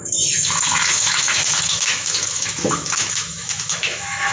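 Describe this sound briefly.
Mustard seeds and urad dal sizzling and popping in hot oil in an iron kadai.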